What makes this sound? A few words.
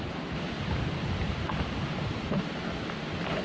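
wind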